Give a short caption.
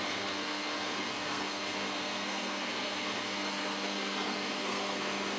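Samsung WF8804RPA front-loading washing machine on its final spin: the drum spins at speed with a steady motor hum and whine.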